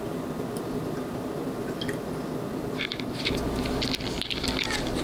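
Non-alcoholic white grape wine poured into a glass flute over frozen ice cubes, with crackling clicks of the liquid on the ice from about two and a half seconds in, over a steady background hiss.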